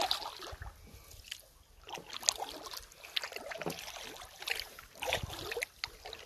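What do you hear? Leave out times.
Kayak paddling on calm water.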